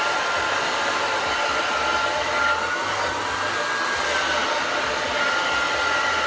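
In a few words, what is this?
hair dryer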